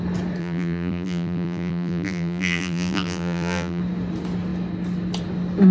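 Boiled crawfish being pulled apart and eaten by hand: scattered shell cracks, snaps and wet chewing, busiest about halfway through, over a steady low hum. Near the end comes a short loud vocal sound.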